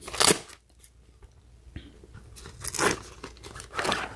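Velcro flap of a fabric pouch ripped open, one sharp tear about half a second in and the loudest sound, followed by rustling and crinkling of fabric and plastic as a plastic-wrapped phone case is pulled out of the pouch.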